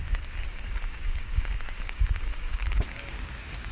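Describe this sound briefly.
Steady hiss of rain with scattered crackling raindrop ticks.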